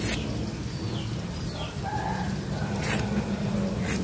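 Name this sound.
blade scraping wire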